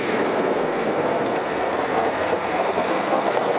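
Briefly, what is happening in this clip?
Wind rushing over the microphone of a moving Yamaha Enticer 125 motorcycle, with the bike's small engine running underneath.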